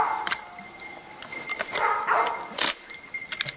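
Hunting dogs barking on a wild boar drive, a few separate barks, with short sharp cracks between them that are the loudest sounds.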